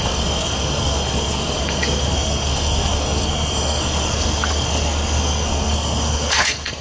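A steady low hum with a few faint high tones over it, and occasional light ticks while a small panfish is unhooked by hand. A quick cluster of loud sharp knocks comes about six and a half seconds in.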